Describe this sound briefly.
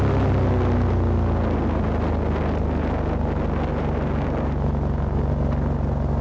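Airboat engine and propeller running loud and steady.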